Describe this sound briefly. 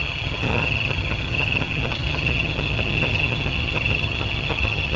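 Night-calling insects such as crickets.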